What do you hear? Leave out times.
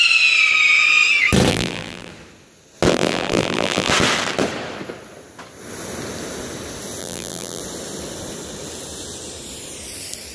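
Heron 'Burning Wolf' 144-shot 25 mm compound firework cake firing rapid volleys of shots and bursting reports.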